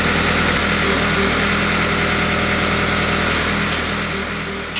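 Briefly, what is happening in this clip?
Shovel blade striking and scraping through loose dry soil, a string of separate knocks and scrapes.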